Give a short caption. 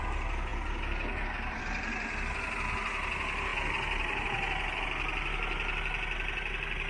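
An emergency vehicle's siren wailing.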